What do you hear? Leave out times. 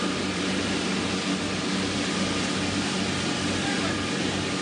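A charter fishing boat's engine runs steadily under way as a constant loud drone, with a thin high whine that comes and goes.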